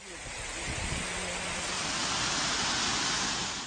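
Muddy floodwater rushing along a swollen stream: a steady, even rush of water that fades in at the start and out just before the end.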